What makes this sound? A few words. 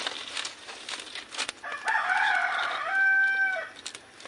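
rooster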